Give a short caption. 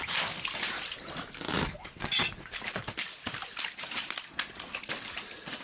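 Northern pike splashing up out of an ice-fishing hole and thrashing on the wet ice.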